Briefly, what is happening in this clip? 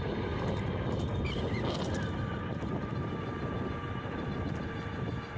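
Monday Motorbikes Anza 750 W electric bike ridden at speed: wind rushing over the microphone and tyre noise, with the electric motor's faint steady whine underneath.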